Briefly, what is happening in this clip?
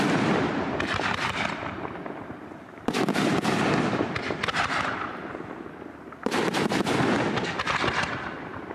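Aerial firework shells bursting.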